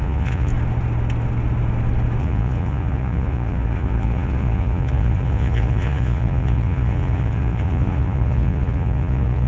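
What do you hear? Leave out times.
Vehicle driving on a road, heard from inside the cab: steady engine and road noise under a constant low drone.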